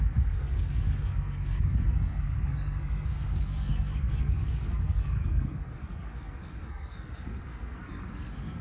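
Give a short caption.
Distant IHC 844 AS tractor's diesel engine droning steadily as it pulls a meadow roller.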